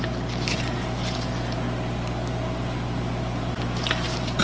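A few faint, light metallic clicks as steel balls are worked one by one into a ball screw's ball nut recirculation circuit, the sharpest about four and a half seconds in, over a steady low hum.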